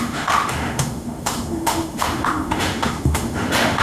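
A H'mông chicken pecking grain from a clear plastic cup: its beak taps sharply against the plastic, about three pecks a second, unevenly spaced, some with a brief ring.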